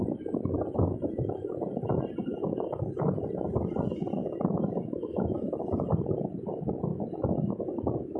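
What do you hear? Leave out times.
Cabin noise of a moving car: a continuous rumble from the road and running gear, with rapid small rattles picked up by a dashboard-mounted camera.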